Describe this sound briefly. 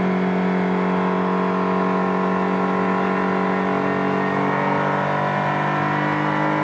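Honda NSX GT3 race car's twin-turbo V6, heard from inside the cockpit, revving up and dropping through gear changes as it accelerates out of corners.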